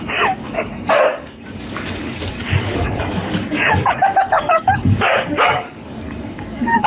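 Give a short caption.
Siberian husky giving short yips and barks.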